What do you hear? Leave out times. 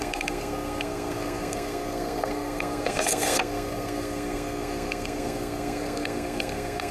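Outdoor heat pump units running: a steady hum of compressors and condenser fans holding several constant pitches.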